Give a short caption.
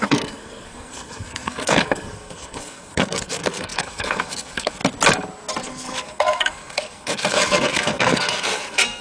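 Handling noise from an old bowl-back mandolin and its worn case being moved and touched: a string of separate knocks and clicks.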